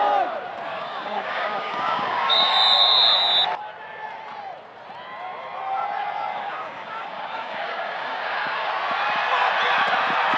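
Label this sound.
crowd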